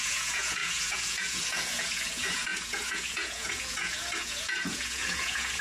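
Chopped onions sizzling in hot oil in a steel pot, just added. A metal spoon clinks against the pot about a dozen times as they are stirred.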